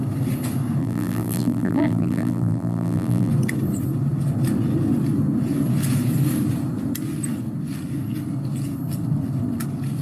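Hand pruners snipping through English ivy vines low on a tree trunk: a few separate sharp clicks over a steady low rumble.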